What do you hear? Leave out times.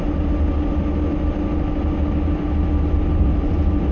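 Steady low rumble of an Optare Solo bus's rear-mounted Mercedes-Benz diesel engine and driveline, heard from the back of the saloon while the bus is under way. A steady whine runs through it, with road noise.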